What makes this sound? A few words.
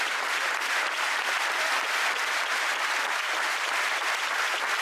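crowd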